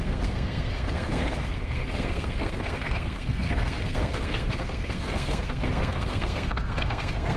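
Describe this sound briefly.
Mountain bike rolling fast down a dirt trail: steady low wind buffeting on the microphone, with tyre rumble and the rattle of the bike over bumps.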